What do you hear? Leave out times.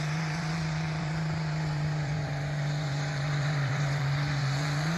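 Ford 9600 diesel tractor pulling a sled at full throttle.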